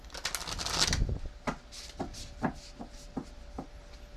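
A deck of cards being shuffled by hand: a quick rush of riffling card clicks about a second in, then a run of single clicks about two a second.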